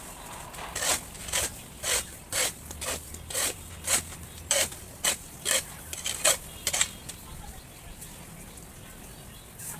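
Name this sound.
plastering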